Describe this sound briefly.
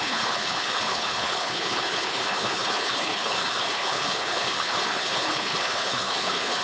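Vacuum motor of a CNC vacuum table running steadily with an even, blower-like hiss. Under it, the CNC router's motors slowly drive a fabric marker across the shirt.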